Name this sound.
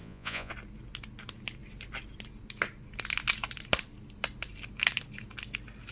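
foil wrapper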